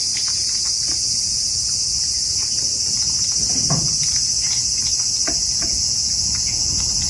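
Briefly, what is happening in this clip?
A cat eating from a plate.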